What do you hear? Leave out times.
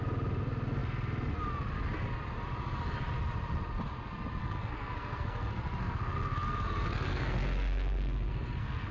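Royal Enfield motorcycle running on the move, with a steady whine that bends slightly in pitch now and then over a heavy low rumble.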